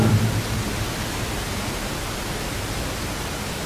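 A man's voice trails off in the first half second, then a steady, even hiss of recording noise fills the pause.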